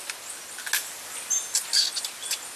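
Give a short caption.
Eating sounds of steamed prawns eaten by hand: irregular crackles and clicks of prawn shells being peeled, and wet chewing, over a steady forest hiss with short high bird chirps.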